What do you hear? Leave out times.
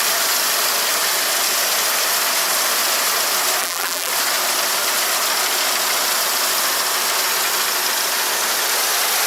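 Four-row rice combine harvester running under load as it cuts and threshes a rice crop: a loud, steady machine noise with a faint constant whine.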